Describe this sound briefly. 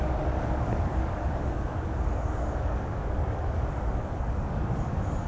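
Steady low outdoor rumble with a few faint, short high chirps.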